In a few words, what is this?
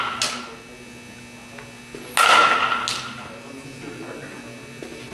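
softball bat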